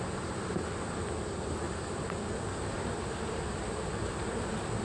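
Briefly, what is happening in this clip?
Honey bees buzzing steadily around an open hive while a brood frame is held out of the box. A few short taps sound now and then over the buzz.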